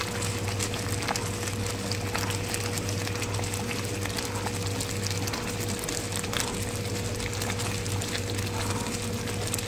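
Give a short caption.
Thick makhani gravy of tomato, butter and cream simmering in a pan, with many small scattered pops of bursting bubbles and the scrape of a spatula stirring it, over a steady low hum.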